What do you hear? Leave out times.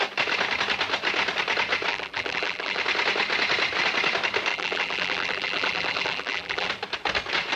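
Manual typewriter being typed on very fast.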